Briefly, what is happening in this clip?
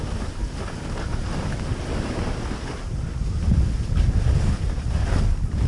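Wind buffeting the microphone while skiing downhill: a steady, rough rushing noise heaviest in the low end.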